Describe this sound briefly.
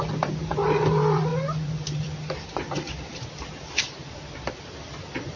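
A domestic cat grumbling with a low growl and yowl.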